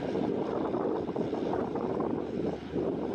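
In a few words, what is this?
diesel locomotive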